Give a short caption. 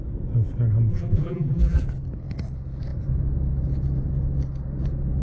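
Car engine and road noise heard from inside the cabin while driving at about 65 km/h: a steady low drone.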